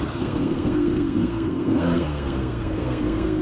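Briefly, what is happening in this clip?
Two-stroke dirt bike engine on a woods trail ride, revving up and down constantly through gear and throttle changes.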